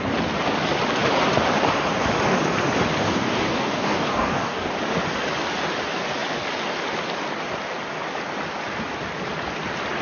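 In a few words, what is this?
waves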